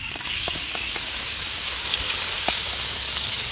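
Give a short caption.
Crickets deep-frying in hot oil.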